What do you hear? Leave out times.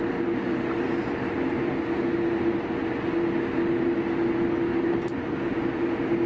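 Twin GEnx-1B engines of a Boeing 787-8 running at low power, heard inside the passenger cabin as a steady rumble with a steady whine, while the aircraft moves on the ground before the takeoff roll.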